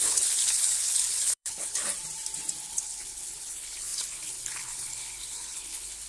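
Cabbage and cauliflower sizzling in a wok for about a second and a half, cut off suddenly. Then a faint hiss with a few small wet sounds as boiled soya chunks are squeezed by hand in a pot of water.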